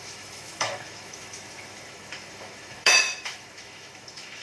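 Kitchenware being handled: a light knock about a second in, then a sharp metallic clink with a brief ring about three seconds in, as of a dish or utensil set down.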